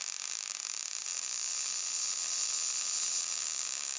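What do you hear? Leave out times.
MIG welding arc on thin sheet-steel panel: a few short sputtering bursts as the arc starts.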